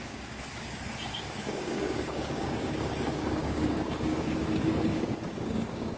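Steady wind and road noise from riding along a busy highway. About one and a half seconds in it grows louder, and a steady engine hum sits in it until near the end.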